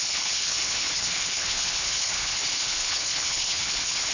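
Brinjal, tomato and onion pieces frying in oil in a pan: a steady, even sizzle.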